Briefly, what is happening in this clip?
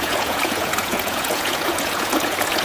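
Shallow rocky stream running steadily over and between stones.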